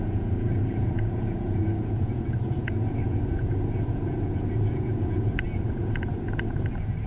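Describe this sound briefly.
BMW E46 330d's inline-six turbodiesel heard from inside the cabin, pulling under acceleration through the Steptronic gears.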